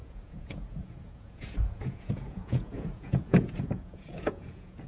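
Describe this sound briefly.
Hands working the rubber air intake hose and its clamps loose from the factory plastic airbox of a 2015 Holden Colorado: scattered clicks, knocks and rubbing.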